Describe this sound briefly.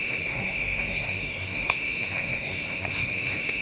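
Steady chorus of night insects, a continuous high-pitched trill, with a few faint ticks and rustles of footsteps through tall grass.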